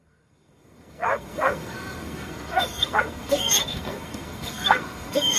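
Small dog whining and yipping in a run of short, high, rising-and-falling calls, starting about a second in.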